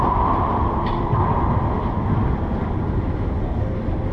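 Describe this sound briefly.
Steady low rumble of the enclosed racquetball court, with a few sharp racquetball hits or bounces that ring off the walls.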